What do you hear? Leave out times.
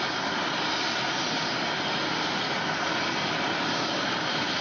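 Sand compaction pile vessel at work: a steady din of heavy machinery.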